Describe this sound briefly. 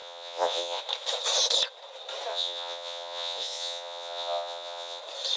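Thick honey sauce being poured over braised meat: scattered soft clicks and wet, sticky sounds over a steady hiss and a faint high whine.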